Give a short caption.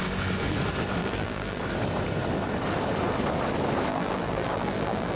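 Wind rushing over the microphone and the running noise of a vehicle moving along a road, with engine and tyre sound underneath.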